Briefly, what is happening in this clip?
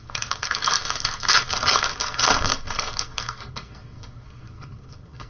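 A foil trading-card pack wrapper being crinkled and torn open.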